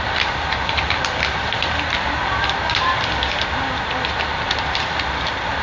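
A sheet of paper crackling and rustling as it is folded and creased by hand: a run of small crisp clicks in the first half, the sharpest about two and a half seconds in, then fewer. A steady low hiss lies under it.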